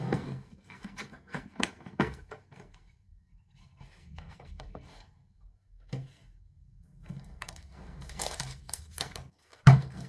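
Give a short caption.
Hands tearing and crinkling the wrapping of a Zuru Babycorn surprise toy capsule, with occasional knocks of hard plastic.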